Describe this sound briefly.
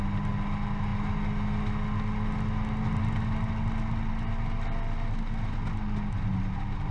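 Mazda MX-5 race car's four-cylinder engine running hard at racing revs, heard from inside the stripped cabin. The engine note holds mostly steady for long stretches and dips briefly a few times at gear changes.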